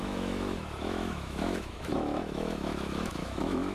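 Dirt bike engine revving up and dropping off repeatedly as the bike is ridden hard over a rocky trail, with clatter and knocks from the wheels and chassis hitting rocks.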